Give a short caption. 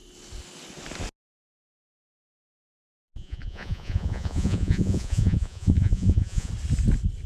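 Rustling and handling noise close to a body-worn camera's microphone, irregular and mostly low.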